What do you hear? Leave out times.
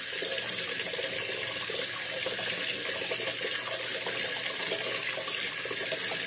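Kitchen tap running steadily into a pot of rice in a stainless steel sink while the rice is rinsed by hand.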